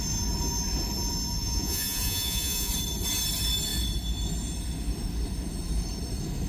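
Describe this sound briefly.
Loaded freight train's covered hopper cars rolling past close by: a steady heavy rumble of steel wheels on rail.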